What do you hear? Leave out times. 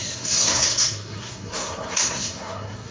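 Stainless steel plate, bowl and spoon knocking and scraping together as butter is handled.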